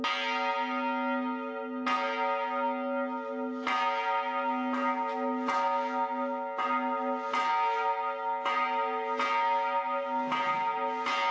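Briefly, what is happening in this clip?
An old American bell on a straight yoke with a wheel, swung and rung with a flying clapper.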